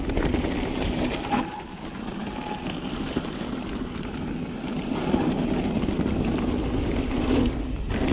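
Mountain bike riding fast down a rough, stony forest trail: a steady rumble and crunch of the tyres over rock and gravel, with small knocks and rattles from the bike.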